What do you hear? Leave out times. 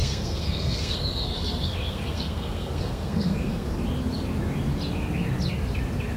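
Outdoor ambience: birds chirping and trilling over a steady low background rumble.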